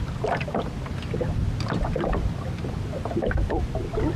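Small waves lapping and slapping against the hull of an aluminum fishing boat at rest, in irregular short splashes over a low rumble.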